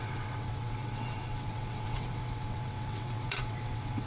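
Steady low hum with faint light ticks as granular garlic powder is shaken from a spice container over the pork, then one sharp click about three and a half seconds in.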